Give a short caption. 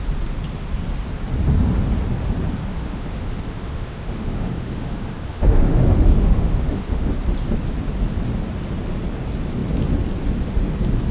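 Thunderstorm: steady rain with repeated rolls of thunder.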